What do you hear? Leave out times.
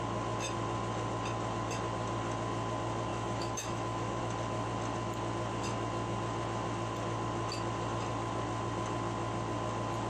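Steady background hum with a constant high tone throughout, and a few faint clinks of a spoon and fork against a plate while eating.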